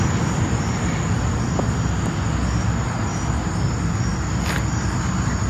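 Crickets or similar night insects chirring steadily: a thin, high, continuous tone with faint repeated chirps. A faint click comes about four and a half seconds in.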